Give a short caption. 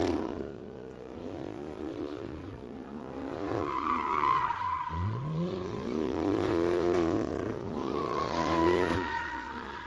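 A car doing a long burnout.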